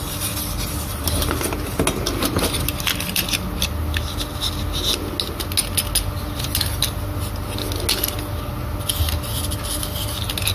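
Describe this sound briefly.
Small metal clicks and scrapes of a tin toy car being handled and taken apart by hand.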